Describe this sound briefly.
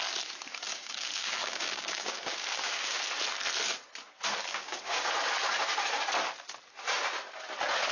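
A large heap of plastic-wrapped candies rustling and crinkling as the pieces are moved about, a dense crackle that goes on in long stretches with a few short breaks.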